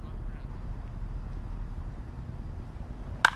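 A single sharp crack of a baseball bat squarely striking a pitched ball near the end, hit hard enough to sail for a home run. A steady low rumble sits underneath.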